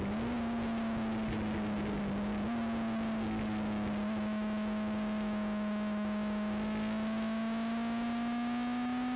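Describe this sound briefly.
Chevron B16's BMW racing engine at high revs, heard from inside the open cockpit at racing speed with rushing wind.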